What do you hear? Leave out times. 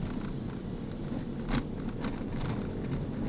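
Steady low rumble of a moving vehicle.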